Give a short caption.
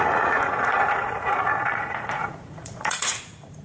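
Glass marbles rolling down the carved serpentine wooden channels of a marble run.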